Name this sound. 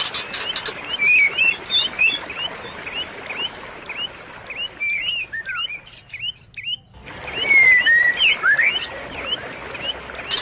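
water and birds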